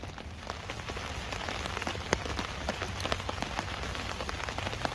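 Light rain falling on a tarp overhead, heard from beneath it: a steady hiss with many separate drops ticking onto the fabric.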